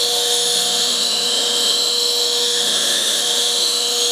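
Slow-speed bench grinder with a CBN wheel running with a steady hum while the tip of a small spindle gouge is ground freehand against it, giving a steady hiss of steel being ground.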